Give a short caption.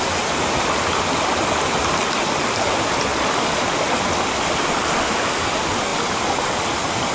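Small mountain stream flowing over rocks close by: a steady, even rush of water.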